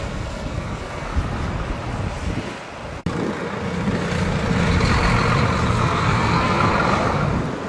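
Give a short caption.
Semi trucks moving slowly through deep snow: diesel truck engines and road noise.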